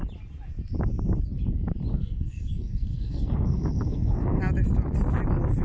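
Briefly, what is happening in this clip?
Wind buffeting the microphone in a steady low rumble by the water, with people's voices in the background.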